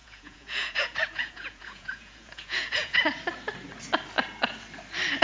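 Silent laughter: breathy puffs and hissing snickers with little voice, growing louder and more voiced toward the end.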